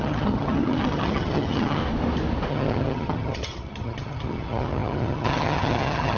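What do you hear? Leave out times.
Brush Type 2 (Class 31) diesel locomotive D5830 running past, its engine giving a steady drone with held low tones.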